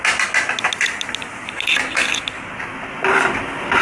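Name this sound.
ladle stirring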